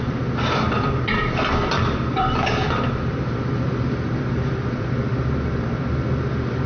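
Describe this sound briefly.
Heavy steel C-clamps clanking as they are taken off a steel tube and set down on a steel welding table.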